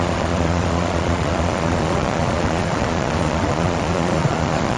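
Whitewater rapids of a mountain creek rushing over rocks, a steady, even rush of water.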